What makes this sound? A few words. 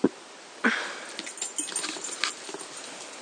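dog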